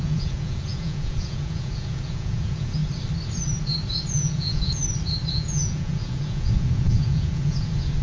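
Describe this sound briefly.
Bird chirping.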